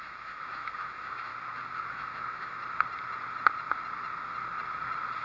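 Boat motor running steadily with a low hum under a steady mid-pitched whine, and a few sharp clicks about three to four seconds in.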